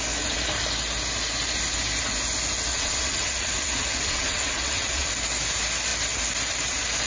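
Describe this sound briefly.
Chopped garlic sizzling in melted butter in a steel pan, with a wooden spatula stirring and scraping against the metal in scattered light ticks.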